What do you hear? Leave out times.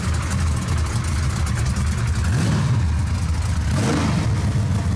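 Oldsmobile Cutlass drag car's engine idling with a low rumble, blipped with about seven short revs.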